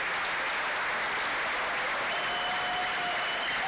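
Large theatre audience applauding: steady, dense clapping.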